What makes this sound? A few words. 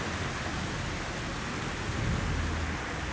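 vehicle engine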